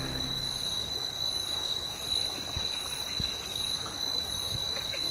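Night insect chorus in tropical forest: a steady high buzz with a fainter, higher chirp repeating about every three quarters of a second. A couple of faint clicks come near the middle.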